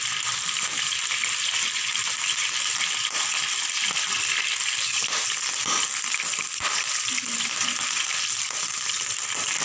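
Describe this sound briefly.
Marinated beef tapa frying in hot oil in a skillet: a steady sizzle with scattered crackling pops.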